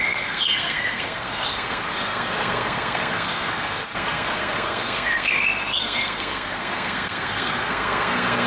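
Outdoor ambience: a steady hiss with scattered short bird chirps.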